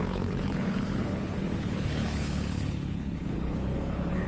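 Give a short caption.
Motor scooter engines running steadily at speed.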